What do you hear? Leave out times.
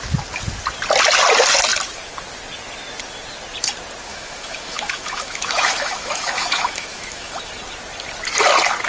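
Hands sloshing and splashing through shallow muddy water in a string of irregular bursts, with quieter spells between.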